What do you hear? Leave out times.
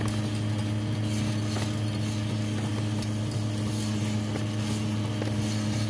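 Machine cutting grooved slate chips, running steadily with a loud low hum and a constant light crackle of cutting and chips dropping.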